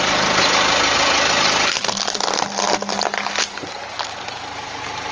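Small plastic toy truck cracking and snapping as a car tyre rolls over and crushes it: a dense run of sharp cracks starting about one and a half seconds in and lasting nearly two seconds. A car engine hums steadily underneath.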